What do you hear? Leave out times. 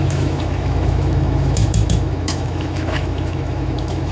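A spoon mixing mayonnaise-dressed macaroni salad in a stainless steel bowl.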